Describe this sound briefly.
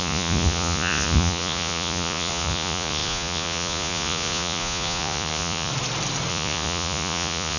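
Steady hiss of heavy rain falling on leaves and surfaces.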